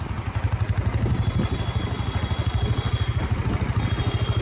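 Motorcycle riding along a street at speed: engine and road noise under a heavy, fluttering rumble of wind on the microphone.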